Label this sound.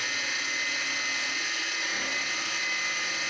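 milling machine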